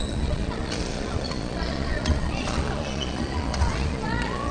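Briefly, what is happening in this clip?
Badminton rackets striking a shuttlecock in a rally, a handful of sharp hits, with sneakers squeaking on the wooden sports floor. Background voices chatter across the large hall.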